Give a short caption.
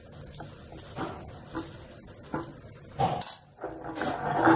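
Dosa sizzling on a hot tawa, with a steel spoon scraping and clinking against a steel bowl while paneer filling is scooped out.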